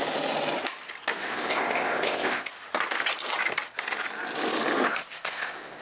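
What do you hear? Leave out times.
Skateboard wheels rolling over rough asphalt, broken by sharp clacks of the tail popping and the board landing on ollies and tre flips.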